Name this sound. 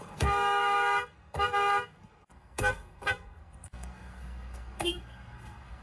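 car horn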